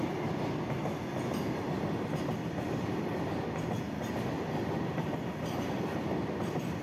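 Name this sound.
freight train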